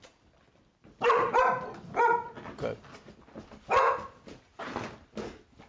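Dog barking repeatedly. A quick run of sharp barks starts about a second in, with a loud one near the middle.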